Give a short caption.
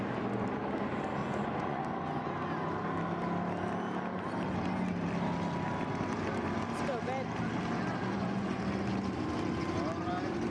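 A pack of stock cars racing around a short oval, many engines running together in a steady loud drone, with indistinct voices over it.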